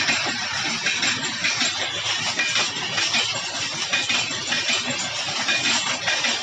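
Coaches of an Indian Railways express train passing close by at speed: a steady rumble and rattle of wheels on the rails, with frequent irregular clicks and clatter.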